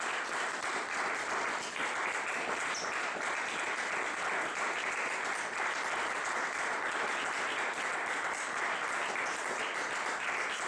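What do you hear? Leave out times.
Audience applauding steadily, a dense clapping of many hands.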